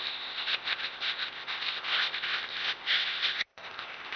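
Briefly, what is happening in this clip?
Trail camera recording: a faint steady hiss.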